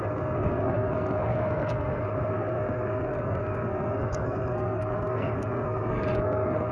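Steady whir of a small electric fan with a constant hum tone, unchanging throughout, with a few faint small clicks over it.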